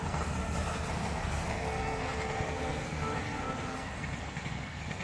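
Passenger train running along the track beside the road, a steady low rumble of wheels and coaches, heard from a moving motorcycle.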